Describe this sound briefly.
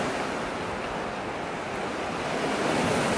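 Sea surf washing against a rocky shore.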